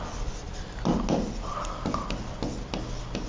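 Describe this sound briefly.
Pen strokes on a writing board: a run of short scratches and taps as handwritten letters are written.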